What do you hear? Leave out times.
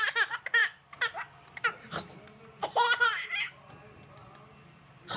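Baby laughing loudly in high-pitched bursts, a few cackles at a time with short pauses between them.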